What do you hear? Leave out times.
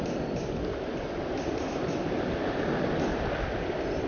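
Ocean surf washing over a rock ledge.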